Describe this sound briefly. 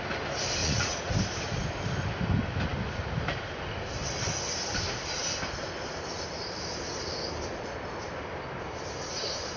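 Passenger coaches rolling past on the rails with a steady rumble, their wheels squealing now and then in thin high tones.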